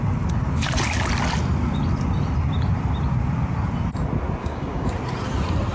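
A small catfish released into shallow water, splashing once about a second in, over a steady low rumble.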